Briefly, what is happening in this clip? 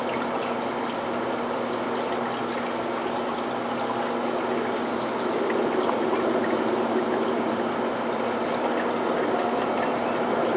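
Electric potter's wheel spinning as a large pot is thrown: a steady low hum under an even rushing, watery noise.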